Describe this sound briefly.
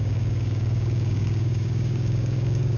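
Motorcycle engine running at a steady note under way, heard close from the bike itself.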